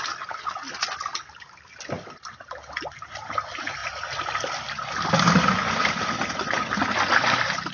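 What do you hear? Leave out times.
Water splashing and trickling.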